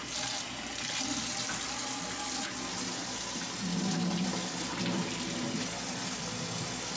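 Kitchen faucet running a steady stream into a stainless steel sink, left on to warm up to temperature. A brief low hum joins it about three and a half seconds in.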